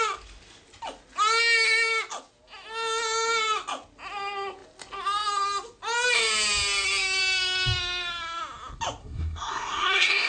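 Newborn baby crying while being handled and dressed on a changing table: a string of short, high-pitched wails, then one long wail about five and a half seconds in that lasts nearly three seconds, then another short wail.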